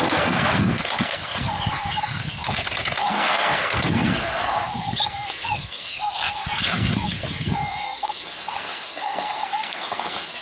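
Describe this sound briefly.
Water splashing and sloshing in irregular surges as two African elephant bulls wrestle in a waterhole, with a few sharp knocks among the splashes.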